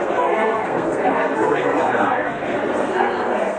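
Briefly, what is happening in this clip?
Indistinct chatter of many people talking at once, a steady hubbub of overlapping voices with no single speaker standing out.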